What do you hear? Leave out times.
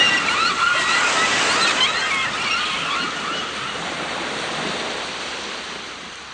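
Sea surf: waves washing steadily, fading out gradually.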